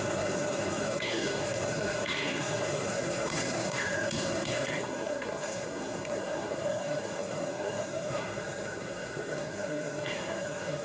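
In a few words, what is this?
blacksmith hammer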